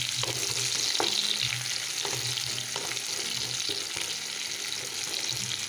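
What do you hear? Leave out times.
Sliced onions and green chillies sizzling in hot oil in a nonstick wok.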